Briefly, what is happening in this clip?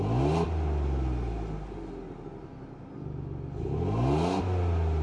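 Ford Bronco with its factory exhaust starting and idling.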